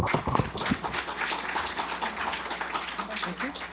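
Small seated audience applauding, dense clapping that stops near the end.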